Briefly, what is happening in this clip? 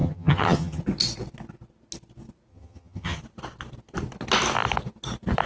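An English springer spaniel puppy and a cockapoo play-fighting on a hardwood floor.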